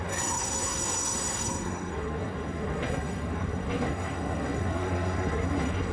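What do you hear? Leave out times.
Caltrain passenger train rolling slowly past.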